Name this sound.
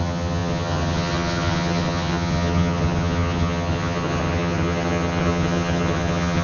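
engine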